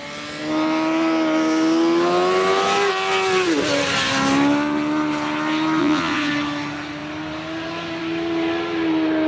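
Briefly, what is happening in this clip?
Motorcycle engine running at high revs, its pitch dipping and climbing again as the bike slows and accelerates through bends.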